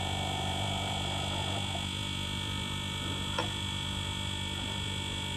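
Two hermetic fridge compressors, chained in series as a vacuum pump, running with a steady hum and a thin high tone above it. A faint click comes about three and a half seconds in.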